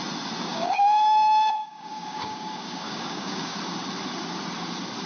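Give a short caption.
Coaches rolling along the rails, cut off suddenly.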